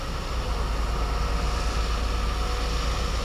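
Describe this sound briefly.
Volvo EC210DL tracked excavator's diesel engine running steadily under load with a low rumble while it digs and loads dirt into a dump truck.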